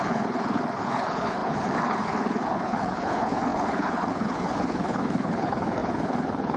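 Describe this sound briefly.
Bell-Boeing MV-22B Osprey tiltrotor flying low overhead in helicopter mode, proprotors tilted up: loud, steady rotor and turbine noise.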